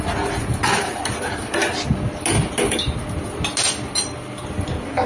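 Steel spoon stirring sugar into chai in a steel saucepan, clinking sharply against the pan several times.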